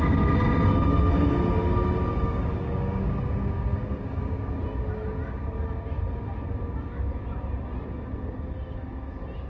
Soundscapes > Urban
Recording of passing train at the station platform
passing, railway, station, train, voices